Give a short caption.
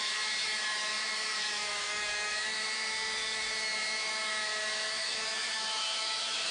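Small two-stroke moped engine held at high revs during a burnout, the rear tyre spinning on tarmac: a steady, high-pitched buzz whose pitch wavers only slightly.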